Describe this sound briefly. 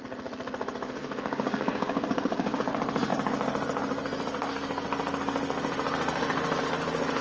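Small helicopter's rotor and engine: a fast, steady rotor beat over an engine hum.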